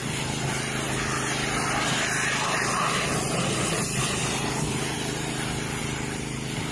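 Pressure washer running steadily, its motor and pump humming under the hiss of the high-pressure water jet blasting against stacked wooden drying trays.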